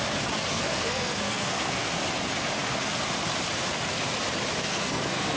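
A waterfall heard up close: a steady, even rush of falling water that fills the whole sound.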